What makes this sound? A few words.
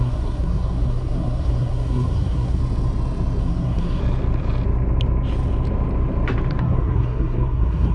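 boat engine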